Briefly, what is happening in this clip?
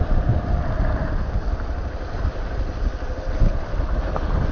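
Hero XPulse 200 single-cylinder motorcycle running as it is ridden along a rough, wet dirt road, mostly covered by wind buffeting the microphone.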